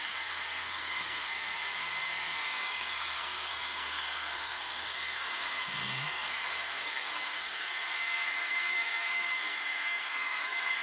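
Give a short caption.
Electric pet grooming clippers running steadily as they are pushed through a miniature schnauzer's coat.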